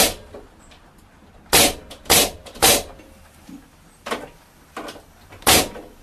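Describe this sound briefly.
Delfast pneumatic stapler firing 38 mm, 16-gauge staples into the corner of a wooden Langstroth beehive box.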